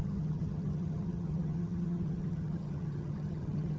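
1976 El Camino's engine and exhaust droning steadily at an even cruising speed, heard from inside the cab with road rumble underneath; the pitch holds level throughout.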